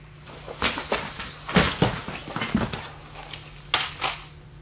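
A man being taken down onto the floor in a baton restraint hold: a run of thuds and scuffling knocks, the loudest about two seconds in, with two more sharp knocks near the end, over a faint steady low hum.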